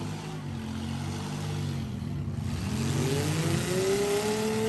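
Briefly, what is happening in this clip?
Several demolition derby SUVs' and vans' engines revving up and down at once as they maneuver and ram, with occasional sharp bangs of impacts.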